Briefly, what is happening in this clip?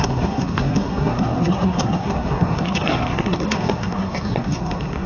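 Close-miked chewing of rubbery octopus: frequent short wet mouth clicks and smacks, over a steady low hum.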